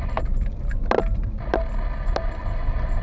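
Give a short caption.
Car driving slowly over a rutted dirt track, heard from inside the cabin: a steady low rumble of the car rolling, broken by sharp knocks and rattles from the car jolting over ruts and stones.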